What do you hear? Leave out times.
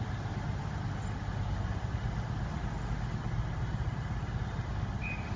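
Class 43 HST diesel power car engine droning low and steady as the train draws away into the distance.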